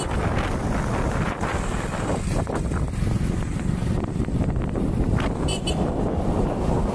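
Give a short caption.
Wind rushing over the microphone of a moving motorcycle, mixed with steady road and engine noise.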